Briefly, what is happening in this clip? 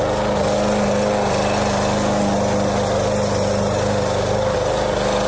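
Petrol walk-behind rotary lawn mower running steadily while cutting grass, its engine holding an even pitch and level.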